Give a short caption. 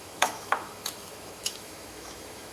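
Close-miked eating by hand: about ten irregular, sharp wet clicks and smacks from chewing and from fingers working food on a steel plate.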